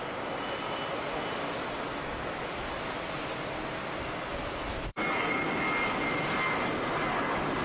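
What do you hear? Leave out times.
Jet aircraft engine noise at an airport apron, a steady roar.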